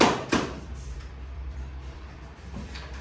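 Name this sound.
hammer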